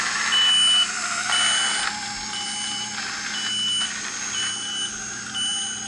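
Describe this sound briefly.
Electric motors and plastic gears of a Lego Power Functions tractor-trailer whirring as it drives across a tile floor.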